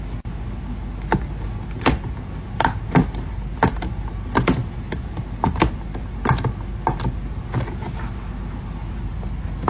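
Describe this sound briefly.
Silicone push-bubble (pop it) fidget toy having its bubbles pressed in one at a time with a finger.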